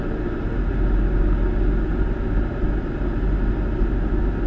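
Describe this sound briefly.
Steady cockpit noise of a Boeing 737 taxiing with its engines running.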